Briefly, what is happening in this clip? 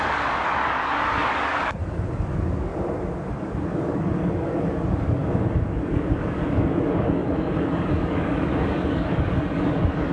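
Airbus A340-600's four jet engines at takeoff thrust as it rolls down the runway and climbs away: a steady, loud rushing noise with low tones that glide slowly.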